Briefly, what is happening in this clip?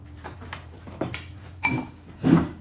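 Tableware clinking during a meal: utensils knocking against bowls and plates in many short, irregular clicks.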